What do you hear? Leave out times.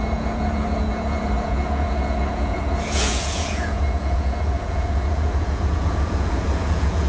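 Norfolk Southern diesel locomotives running light, passing close by: heavy low engine rumble and wheel noise.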